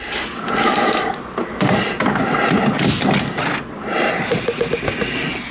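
Clicks and knocks as the ignition key of a Porsche 991 GT3 is handled and turned in its lock. The loudest click comes about three seconds in, followed about four and a half seconds in by a short run of four quick ticks.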